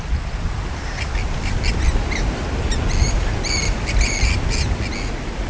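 Birds calling outdoors: a series of short, pitched calls, busiest in the middle, over a steady low rumble.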